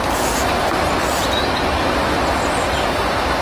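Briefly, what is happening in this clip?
Steady outdoor hiss of the river.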